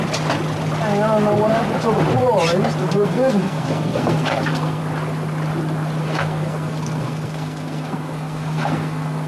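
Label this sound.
boat engine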